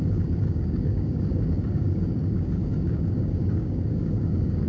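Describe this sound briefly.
Jet airliner cabin noise while climbing out after takeoff: a loud, steady low rumble of engines and rushing air, with a faint steady high whine above it.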